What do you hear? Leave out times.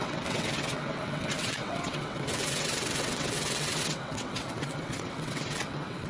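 Hand sanding with a sheet of sandpaper over glue worked into a crack in a wooden table edge: about five spells of rubbing with short pauses between, and a few small sharp clicks.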